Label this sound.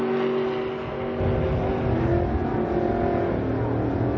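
race car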